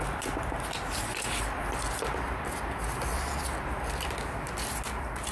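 Paper user-manual card and cardboard box being handled: a scatter of short crisp ticks and rustles, the sharpest about one and two seconds in, over a steady low hum.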